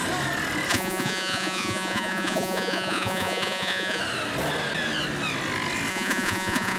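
Beta trial motorcycle engine revved over and over, each burst of revs falling away in pitch, roughly once a second.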